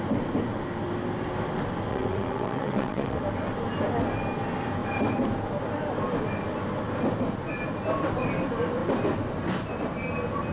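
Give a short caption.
Local train running, heard from inside the carriage: a steady rumble of wheels on the track with scattered sharp clicks over rail joints.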